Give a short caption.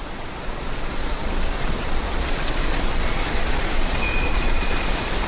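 Nature ambience: a steady rushing, water-like hiss with bird calls. One bird chirps.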